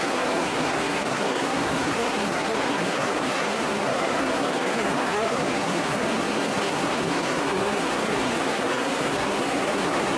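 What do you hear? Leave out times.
A waterfall rushing, a steady, unbroken wash of falling water.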